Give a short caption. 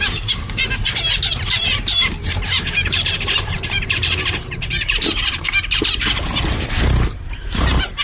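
A flock of zebra finches calling, many short chirps and beeps overlapping.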